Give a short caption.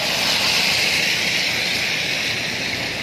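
Rush of a swollen, fast-flowing flood river, heard as a steady noise.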